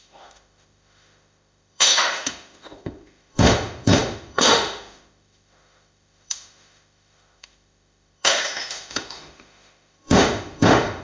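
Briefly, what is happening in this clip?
Scrap metal clanking.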